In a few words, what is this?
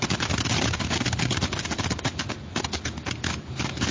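firework fountain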